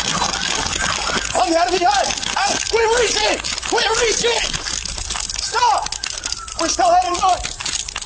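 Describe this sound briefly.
Police body-camera audio of a chase.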